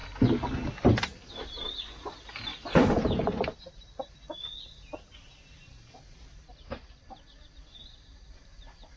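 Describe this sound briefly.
Chickens clucking.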